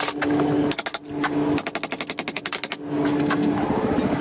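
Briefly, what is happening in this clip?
Handheld cordless power tool run against wood wall framing in repeated bursts: a steady motor hum with fast rattling strokes, stopping and restarting several times.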